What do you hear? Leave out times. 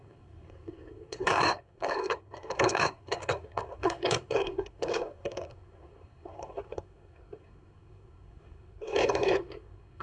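Small Tomica toy cars handled by hand on a wooden tabletop.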